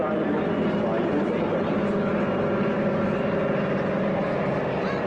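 Several piston-engined propeller aircraft flying past together in formation, their engines making a steady, loud overlapping drone.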